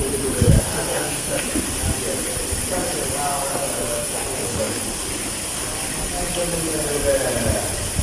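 Steady hiss of water running into a shallow concrete tank, with a few soft splashes in the water about half a second in and again near the end.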